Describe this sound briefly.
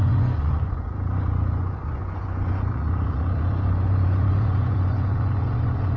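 Kawasaki W650 parallel-twin motorcycle engine running while riding, heard from the bike itself.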